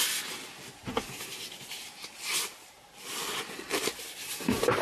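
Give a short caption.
Rustling and short clicks from a folded umbrella and its plastic wrapping being handled.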